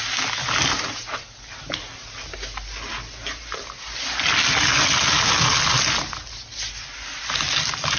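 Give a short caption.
Liquid being poured and trickling, in several spells with quieter gaps between.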